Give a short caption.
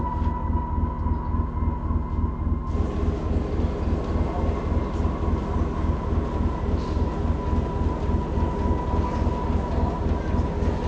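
Film score.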